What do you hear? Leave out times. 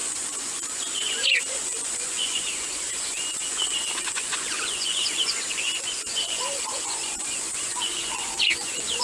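Wild birds calling in the bush.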